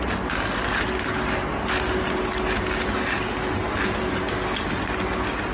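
Stainless-steel manual coffee grinder being handled and worked by hand: irregular small metal clicks and scrapes from its parts, over a faint steady hum.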